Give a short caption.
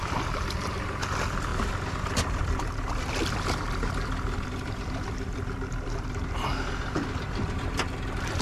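Outboard motor idling steadily with the boat out of gear, plus a few sharp knocks.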